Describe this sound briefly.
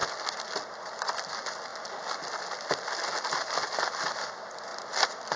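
Thin plastic bag crinkling and rustling as okra pieces are dropped into it to be coated in flour, with a scatter of small irregular ticks and rustles.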